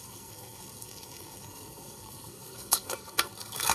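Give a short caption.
A pot of water boiling steadily.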